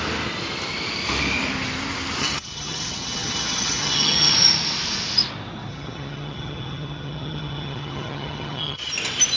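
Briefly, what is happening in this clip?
Buses and road traffic running.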